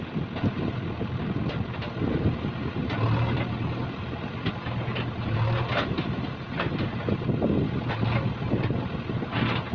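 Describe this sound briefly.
JCB 3DX backhoe loader's diesel engine running steadily.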